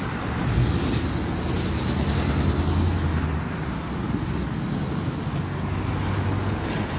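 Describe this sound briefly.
Street traffic: vehicle engines running nearby over a steady roar of passing traffic, with a low engine hum throughout.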